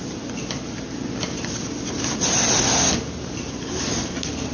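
Brown yarn being pulled through a stuffed knitted doll head while embroidering an eye: faint handling rustles, one brief swish of the yarn about two and a half seconds in, and a single small click near the end.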